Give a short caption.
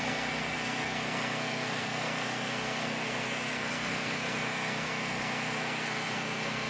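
Craftsman portable generator: a few knocks and clicks as it is handled.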